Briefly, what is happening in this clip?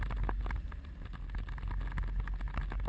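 ATV (quad bike) engine running while riding a dirt track, mixed with wind buffeting on the microphone.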